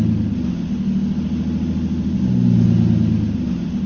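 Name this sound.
car engine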